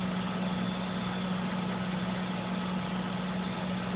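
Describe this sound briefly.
A steady low hum with an even hiss behind it, unchanging throughout.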